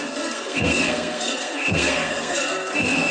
Soundscapes > Other
surva dancing woman talking
Stereo field recording from the famous Surva folk festival in Pernik, Bulgaria. Captures the rhythmic sounds of Survakari (masked dancers) performing a traditional Bulgarian horo dance. The recording features jingling bells, footsteps, crowd ambience, and the deep, resonant beat of the tupan (a large traditional bass drum). A vibrant and energetic example of Bulgaria’s intangible cultural heritage. A woman talking in the end.
traditional, pernik, tupans, bulgarian, dance, bells, folk, horo